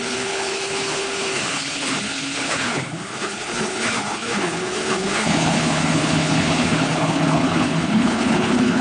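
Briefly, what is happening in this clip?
Two high-powered blenders, an Omega BL630 and a Vitamix Turboblend VS, running together on high through a thick, low-liquid coconut mixture while tampers push it down into the blades.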